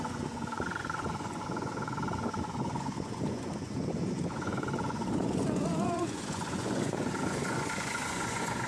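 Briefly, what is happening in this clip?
Motorcycle engine running as the bike rides over a rough gravel and dirt track, heard from on board, with constant knocks and rattles from the bumpy surface and wind on the microphone.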